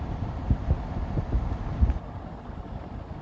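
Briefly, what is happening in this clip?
Road and wind noise in a moving pickup truck: a steady low rumble.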